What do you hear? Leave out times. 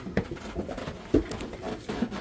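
Footsteps climbing steep wooden stairs: irregular knocks and thumps of shoes on the wooden treads, in a small enclosed stairwell.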